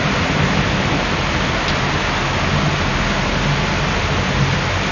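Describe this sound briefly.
Heavy summer downpour, rain hissing steadily on pavement and cars.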